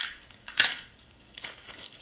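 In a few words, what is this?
paper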